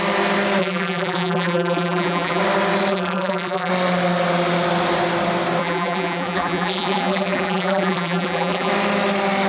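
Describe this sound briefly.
Racing engine drone, loud and steady at one pitch.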